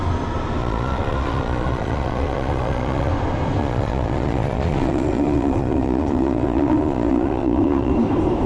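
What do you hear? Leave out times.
London Underground Victoria line train pulling away from a station.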